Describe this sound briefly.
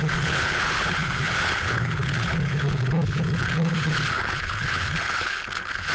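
Loud, steady roar of a waterfall's spray and falling water pouring over an open speedboat. A low rumble rises and falls underneath.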